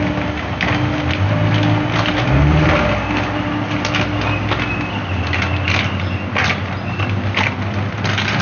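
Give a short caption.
Dry cat food kibble being poured from its plastic bag into a plastic container: a stream of small crackles and rattles with the bag crinkling and the container lid being handled.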